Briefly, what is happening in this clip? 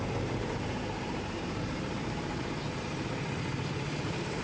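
Honda Monkey Z50 minibike's small single-cylinder four-stroke engine idling steadily.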